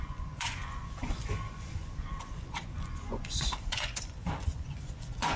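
Clicks and knocks of hands handling a Zhiyun Crane 3S camera gimbal as its arms are turned and its handle gripped. Two sharp clicks stand out, one about half a second in and a louder one near the end.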